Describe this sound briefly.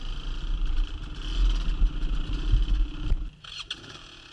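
Dirt bike engines revving in uneven bursts, rising and falling in pitch, as the bikes climb a rocky stream bed, with clatter and scraping from rocks and splashing.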